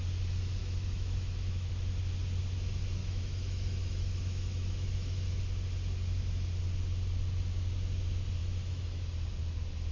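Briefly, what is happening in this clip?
Cabin drone of a Beechcraft Sundowner in flight on final approach: its four-cylinder Lycoming engine and propeller running steadily, with air rushing past the cabin.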